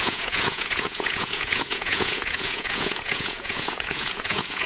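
Jhal muri (puffed rice mixed with onion, chilli and spices) being tossed and mixed by hand in a plastic bucket. The dry grains make a dense, continuous crackling rustle against the plastic.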